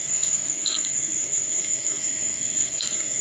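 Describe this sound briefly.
A steady, shrill chorus of night insects with a lower steady drone under it, and scattered faint clicks and rustles from hands working a fishing hook out of a fish.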